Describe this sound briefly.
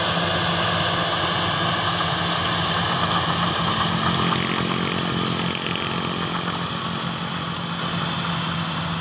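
Crawler bulldozer's diesel engine running steadily under load as it pushes soil, with a steady high whine over the engine.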